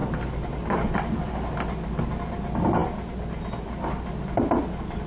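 A glass bowl with a metal spoon in it being handled and set down on a wooden counter: scattered light knocks and clinks, with two sharper knocks close together near the end, over a steady low background hum.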